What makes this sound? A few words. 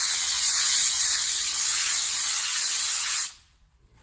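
hiss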